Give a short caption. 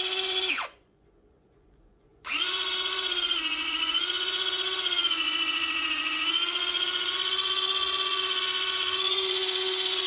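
Motor of a small battery-powered electric garlic chopper running with a high whine as its blades spin up and chop food in the bowl.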